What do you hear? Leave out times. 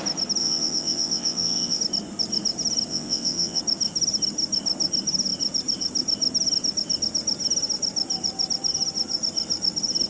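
Cricket chirping: a high, fast, even run of pulses that never pauses, over low background noise.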